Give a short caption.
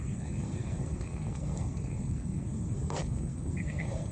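Baby macaques giving thin, high coo calls.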